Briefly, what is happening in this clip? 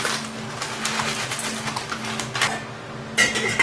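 Kitchen work at the counter: metal pot, tongs and dishes clinking and knocking at irregular intervals.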